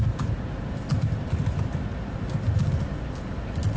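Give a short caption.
Typing on a computer keyboard.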